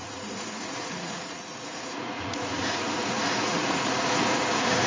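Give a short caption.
Airbrush spraying pearl paint in a steady hiss.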